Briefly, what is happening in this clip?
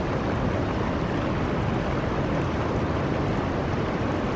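Shallow river riffle: water rushing steadily over stones.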